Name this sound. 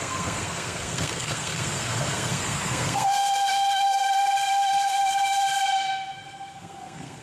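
steam locomotive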